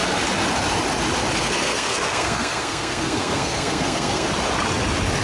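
Small sea waves breaking and washing in over a muddy shore as foaming surf, loudest at the start and easing after a second or so.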